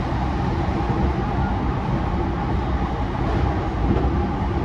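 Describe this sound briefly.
Running sound inside a JR East E233 series 3000 electric multiple unit under way: the steady rumble of wheels on rail with a steady electric whine from the train's drive.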